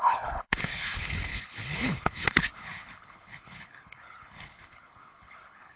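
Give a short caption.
Flock of snow geese calling: a dense, continuous chorus of honking and yelping from many birds at once, with low rumbles and thumps underneath.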